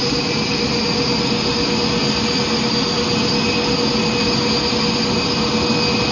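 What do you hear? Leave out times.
Boeing 747 freighter's jet engines running at idle: a loud, steady rush with a high, held whine.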